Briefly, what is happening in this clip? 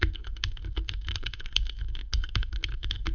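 Continuous typing on a mechanical keyboard with lubed, filmed linear switches (Gateron Black Ink housings with Kailh red stems) in a zebrawood plate and a polycarbonate Mekanisk Klippe T case, with GMK Hammerhead ABS keycaps.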